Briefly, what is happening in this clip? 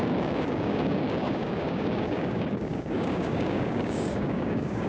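Strong wind buffeting the camera's microphone: loud wind noise that swells and dips in gusts.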